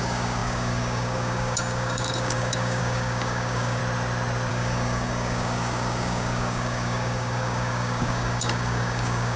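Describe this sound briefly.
Steel bolts clinking lightly a few times as they are handled and set into a transmission differential's ring gear, over a steady hum.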